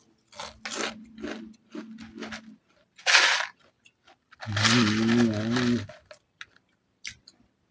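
Someone crunching and chewing seaweed-flavoured Lay's potato chips, bite after bite. There is a sharp rattle of chip crumbs in the plastic tube about three seconds in, and a short hummed "mmm" around four and a half seconds in.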